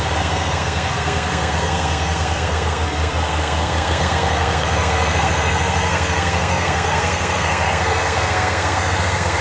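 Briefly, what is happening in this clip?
Diesel engines of two Belarus tractors running steadily and hard under load, one tractor towing the other and its loaded trailer through mud, with a strong low hum throughout.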